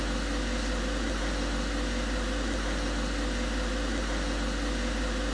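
Steady low electrical hum with hiss and a constant higher tone that never changes: the recording's background noise.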